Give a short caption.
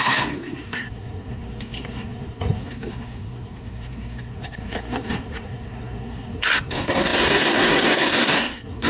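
Hand tools working the rusty gear head of an old Hitachi G13S1 angle grinder: screws being turned out with a screwdriver and the gear housing cover being worked off, in several bursts of scraping, rasping metal-on-metal noise.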